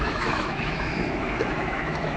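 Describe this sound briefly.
Small sea waves lapping and washing against shoreline rocks and sand in a calm bay.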